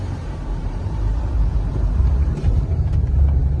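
Chevrolet car's engine and road rumble heard from inside the cabin as it pulls away, a steady low rumble that grows slightly louder.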